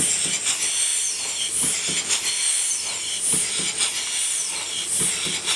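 Scale model of a Holly vertical pumping engine running, with a steady hiss and a rhythmic beat: a puff and a double knock roughly every 1.7 seconds.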